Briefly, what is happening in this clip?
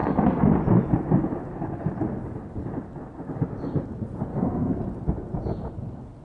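Rolling thunder.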